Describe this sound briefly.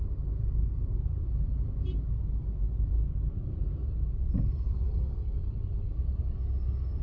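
A car driving in city traffic: a steady low rumble of engine and road noise, with a few faint ticks and thin tones over it.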